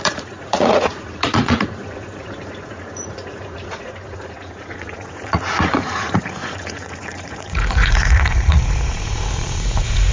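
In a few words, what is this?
ice, eating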